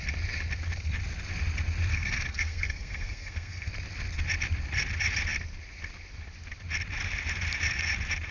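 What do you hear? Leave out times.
Snowboard scraping and carving over packed snow.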